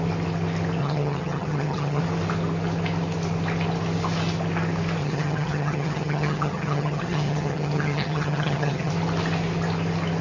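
Thick pepper sauce bubbling in a pot, with many small pops and crackles over a steady low hum.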